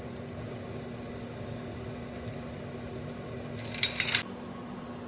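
Steady low hum, with a quick cluster of sharp metal-on-glass clinks a little over three and a half seconds in as a metal cocktail shaker knocks against the rim of a martini glass at the end of the pour.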